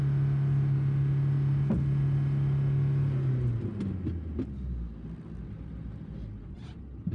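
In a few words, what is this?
engine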